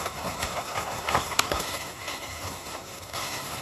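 Thin plastic bag crinkling and rustling in irregular crackles as it is opened and a sheet of lavash flatbread is pulled out of it.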